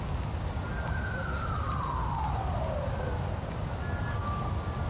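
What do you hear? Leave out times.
A siren wailing.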